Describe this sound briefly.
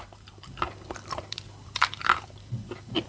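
Blue Uzbek edible clay being bitten and chewed close to the microphone.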